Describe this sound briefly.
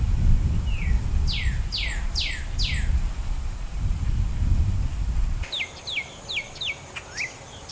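Wild birds chirping and calling outdoors.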